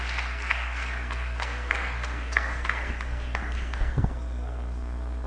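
Scattered audience applause in a hall, thinning out and dying away about four seconds in, leaving a steady electrical hum.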